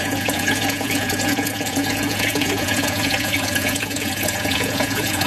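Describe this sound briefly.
Aquarium filter return water falling into a low, shallow water level, splashing and gurgling steadily. Because the tank is shallow, the streams drop from a height and churn the surface into bubbles. A steady low hum runs underneath.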